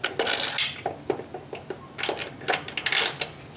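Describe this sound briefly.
Metal clinks and knocks as a power steering pump, its bolts and washers are handled and fitted to the engine's front accessory bracket.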